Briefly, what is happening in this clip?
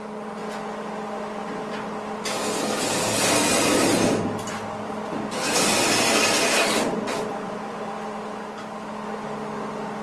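MIG welder plug-welding a steel dogleg panel onto a VW bus cab.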